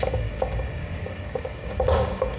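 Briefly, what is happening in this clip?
Scattered light clicks and taps as a metal baitcasting reel, a Shimano Calcutta Conquest 200DC, is turned over in the hands.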